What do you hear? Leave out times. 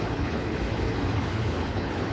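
Double-stack intermodal freight train rolling slowly past: steady rumble of the well cars' wheels on the rails.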